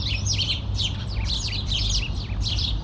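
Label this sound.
songbird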